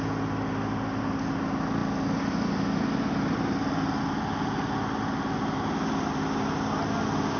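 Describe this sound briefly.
Diesel engine of an ABG asphalt paver running steadily while it lays asphalt, a constant engine hum, with the dump truck feeding it also running.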